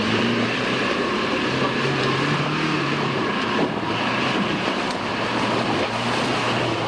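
Range Rover's engine revving under load as the 4x4 climbs through mud, its pitch rising and falling with the throttle.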